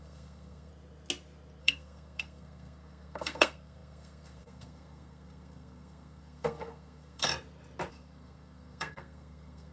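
Kitchen handling sounds: about eight sharp knocks and clinks of cookware being set down and moved about, one of them a black frying pan on a gas stove, the loudest a little over two and a half seconds in. A steady low hum runs underneath.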